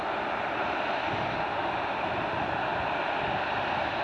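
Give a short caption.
Airbus A380 taxiing with its four jet engines at low taxi power, a steady engine rush and whine.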